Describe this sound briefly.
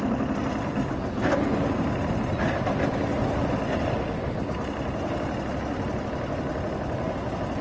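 Amtrak GE P42DC diesel locomotive running under power as it approaches with a passenger train, its 16-cylinder diesel engine a steady, loud drone.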